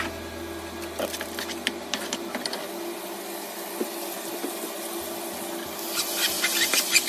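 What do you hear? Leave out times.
Diced ingredients sizzling in butter in a frying pan, with small crackles.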